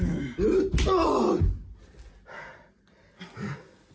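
A man's loud pained cry and gasp with a thump about a second in, as a body lands on a mattress during wrestling, followed by short gasping breaths.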